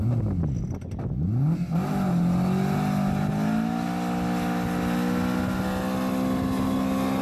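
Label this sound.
car engine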